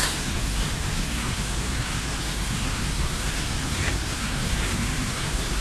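A single short metallic clink with a brief ring at the very start, then near silence: room tone.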